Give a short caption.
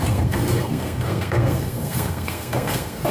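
Irregular knocks and thumps as hands press a flexible LED strip into an aluminium ceiling profile channel.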